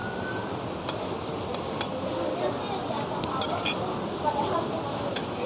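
Metal cutlery clinking against plates several times as people eat, over steady background noise with faint voices.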